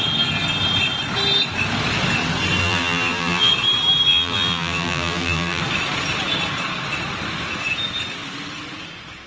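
Busy street traffic: motorcycles and auto-rickshaws passing, with many short horn toots, fading out near the end.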